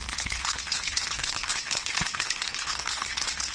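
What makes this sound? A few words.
spray can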